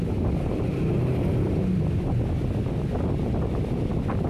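Steady low rumbling noise on the microphone, with a few faint taps from the cardboard phone box being handled near the end.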